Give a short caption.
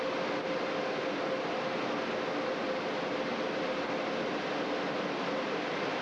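Dryer blowers of a Mark VII Aquajet GT-98 in-bay car wash running steadily: a constant rush of air with a steady hum.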